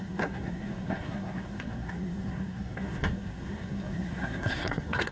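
Handling noise from a wooden tabletop box easel being moved and adjusted: scattered light clicks and knocks, then a quick run of sharper knocks near the end, over a steady low hum.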